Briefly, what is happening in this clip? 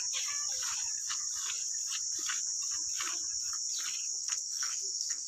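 Hand-milking a cow.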